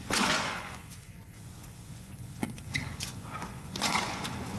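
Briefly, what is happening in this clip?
Badminton rackets striking a shuttlecock in a rally.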